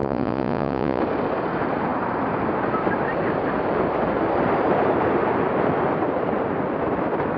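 A motorcycle riding at speed: steady wind rush over the camera microphone, with the motorcycle's running and road noise underneath, swelling a little about halfway through.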